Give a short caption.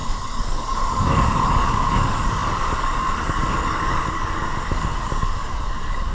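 Motorcycle being ridden.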